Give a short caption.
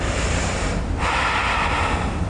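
A woman's faint, slow breathing as she holds a yoga pose: about three long breaths, one after another.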